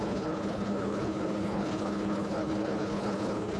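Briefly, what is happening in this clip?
Station machinery of a 1979 Montaz Mautino six-seat gondola lift running, with cabins moving through the station: a loud, steady mechanical drone with a constant hum at several pitches.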